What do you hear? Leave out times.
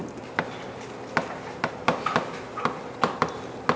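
Chalk writing on a blackboard: about a dozen sharp, irregular taps and short scrapes as the strokes of a word are written.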